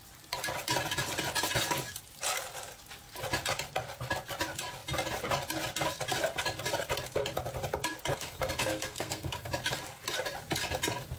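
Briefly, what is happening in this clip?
Corn kernels sizzling in hot oil in an aluminium pressure-cooker pot, stirred with a metal spoon that scrapes and clinks against the pot.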